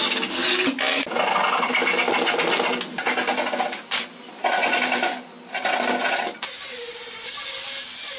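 Cordless drill/driver running in repeated trigger bursts, driving screws into the pine frame of a pallet-wood table, with short pauses between screws. Near the end it gives way to a quieter steady hiss from a small handheld power tool worked along the frame.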